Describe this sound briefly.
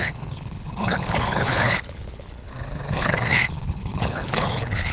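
Bulldogs growling in repeated bursts while playing tug-of-war over a duct-tape-covered nerf football gripped in their mouths.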